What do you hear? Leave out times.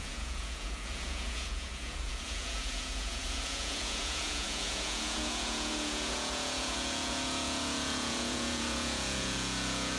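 SB2 small-block V8 race engine on an engine dynamometer during a dyno pull. It runs at idle.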